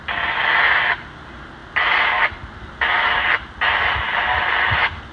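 Radio scanner speaker hissing with static in about five short bursts, each starting and cutting off sharply. These are transmissions keying up on the fire-department channel with no voice.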